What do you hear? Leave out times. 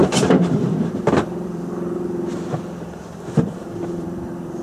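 A steady mechanical hum made of several fixed tones runs throughout, like an engine running. Scattered sharp clicks and knocks sit over it.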